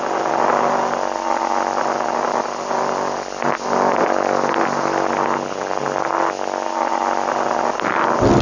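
A steady electric buzzing hum of several stacked tones, with a few short sharp crackles about halfway through and again near the end.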